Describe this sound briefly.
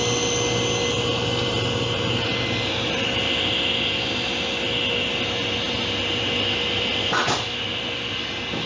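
Table saw running steadily through a short crosscut session.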